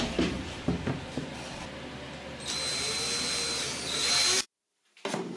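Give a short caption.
A wooden drawer box is knocked about as it is handled.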